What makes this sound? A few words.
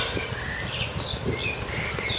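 boiling pot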